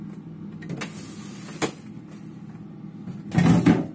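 Plastic freezer drawers of a frost-free fridge freezer being handled: two light clicks, then a louder sliding clatter near the end as a drawer is pulled out against its stop. A steady low hum from the running freezer lies underneath.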